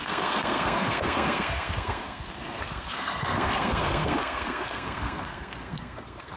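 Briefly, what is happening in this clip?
Shallow sea waves washing in over wet sand and draining back.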